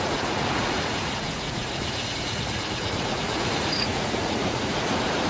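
Sea surf washing and breaking on the shore, a steady rushing noise.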